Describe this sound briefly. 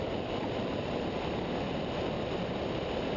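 Ducati Hypermotard 796's air-cooled L-twin engine running at steady revs while cruising at about 60 mph, buried in a heavy, even rush of wind and road noise.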